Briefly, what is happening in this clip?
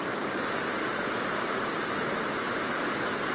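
Water rushing over rocks in a small creek cascade.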